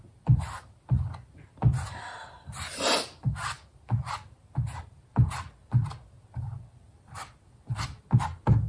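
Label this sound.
finger painting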